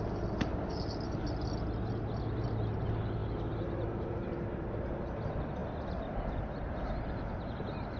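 Steady rumble of traffic on the bridge overhead, with a low drone that swells and fades in the middle as a vehicle passes.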